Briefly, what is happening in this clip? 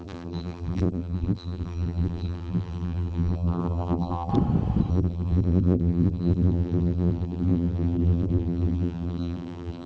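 Thunder rumbling low from a thunderstorm, swelling and fading in long rolls.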